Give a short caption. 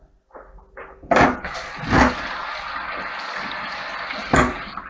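Off-camera kitchen handling noises: two loud knocks.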